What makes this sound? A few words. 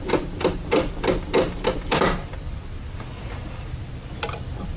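clicking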